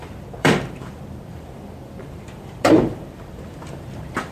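Jeep Wrangler JK hood being lowered and shut: a sharp thud about half a second in, a second thud about two seconds later, and a lighter knock near the end.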